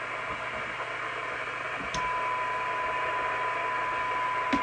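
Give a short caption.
CB radio receiver's speaker hissing on a weak, backed-off signal-generator signal, with the generator's steady test tone showing through the noise.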